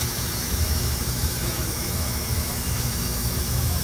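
Steady low hum with a faint hiss, room tone with no distinct event.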